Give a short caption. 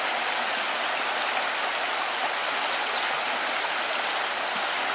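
Water of a shallow stream running steadily.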